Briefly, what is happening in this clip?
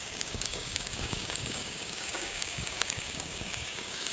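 Trout frying in a pan, sizzling loudly at close range.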